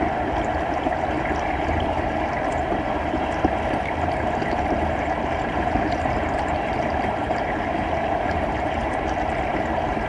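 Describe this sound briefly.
Steady, muffled rushing of water heard by a camera submerged in its waterproof housing.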